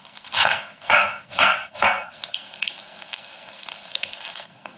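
A kitchen knife chopping lettuce on a wooden cutting board, four cuts about half a second apart. Then pieces of chicken sizzle and crackle in hot oil in a frying pan, cutting off suddenly near the end.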